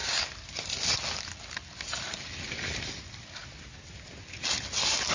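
Dry leaf litter rustling and crackling in short, irregular bursts as mushrooms are picked from the forest floor by hand, with the loudest rustle about five seconds in.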